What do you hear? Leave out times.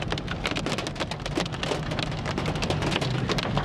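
Rain pelting a car's windscreen and roof from a supercell thunderstorm.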